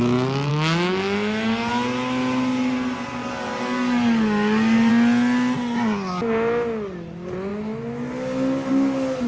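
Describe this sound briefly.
Rally car engine driven hard, its revs climbing and dropping again and again through gear changes and corners.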